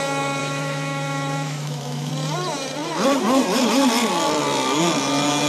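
QD Pioneer 26 gasoline engine in a Rampage2 RC speedboat running at high speed, a steady high-pitched buzz that slowly sinks in pitch as the boat passes. About halfway through it weakens under a wavering sound for a few seconds, then comes back steady.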